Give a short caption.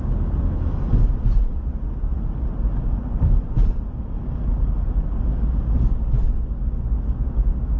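Steady low rumble of a car on the move, with scattered light clicks and knocks.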